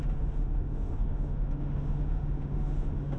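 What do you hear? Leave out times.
Steady low engine drone and rolling noise heard from inside the cab of an off-road SUV being pulled through deep snow on a tow strap.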